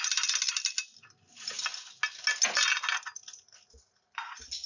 Sound effects > Other mechanisms, engines, machines
#37:56 chain rubs on the metal sounds duller Pulling on a Heavy-duty pull chain -Foley-
metal, clink, machinery, chain-rattling